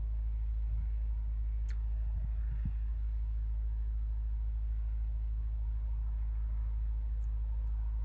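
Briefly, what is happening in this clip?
Steady low rumble of an idling vehicle engine.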